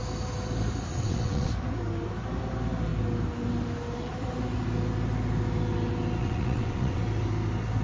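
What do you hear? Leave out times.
Wheeled excavator's diesel engine running steadily, with a constant hydraulic whine and shifting hydraulic tones as the boom, tiltrotator and bucket work through gravel.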